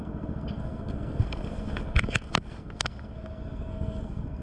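Boat motor running steadily at low revs, a low rumble with a faint steady hum over it. A few sharp knocks come about two to three seconds in.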